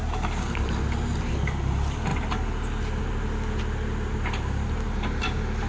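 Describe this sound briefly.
JCB 30 Plus mini excavator's diesel engine running steadily as it digs a trench, with scattered sharp clicks and knocks over the engine hum.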